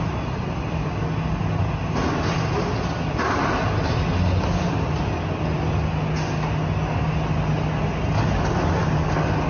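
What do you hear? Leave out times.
Steady low rumble and hum of an Airbus A320 airliner on the ground.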